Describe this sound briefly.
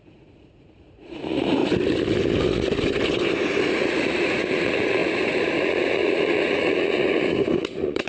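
Jumbo jumping jack firework burning.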